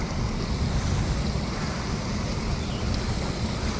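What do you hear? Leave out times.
Wind blowing hard across the microphone: a steady low rumble that flutters with the gusts.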